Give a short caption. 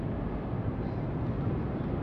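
Steady crowd noise from a large audience in a hall, a dense even sound as loud as the speech around it.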